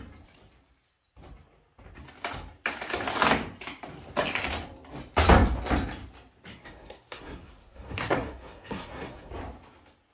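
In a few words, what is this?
axe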